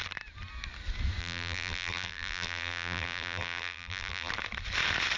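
Waterfall spray pelting the boat and the microphone: a rough, crackling rush of water noise that surges loud about one and a half seconds in and again near the end.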